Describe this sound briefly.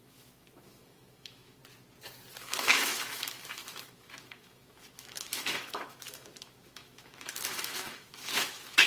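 Shelled pistachios in a plastic bag: the plastic crinkles as the bag is handled.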